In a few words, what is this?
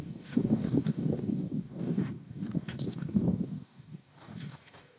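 footsteps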